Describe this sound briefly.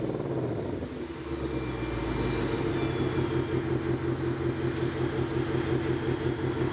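2020 Ford Mustang GT's 5.0-litre V8 with the factory active exhaust in Sport mode, free-revving at a standstill. There are repeated quick blips that rise and fall.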